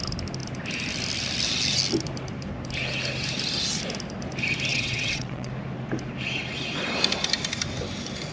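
Spinning reel cranked in four short spurts of whirring and clicking as a lure is retrieved. A low steady hum sounds underneath and stops about six and a half seconds in.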